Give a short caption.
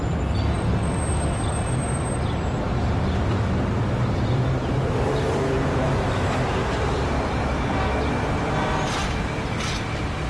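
Street traffic noise running steadily.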